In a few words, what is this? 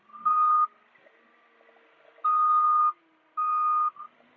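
backup alarm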